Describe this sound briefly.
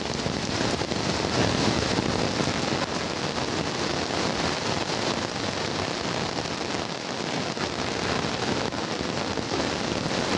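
Heavy rain pouring steadily onto paved streets, an even hiss with no letup.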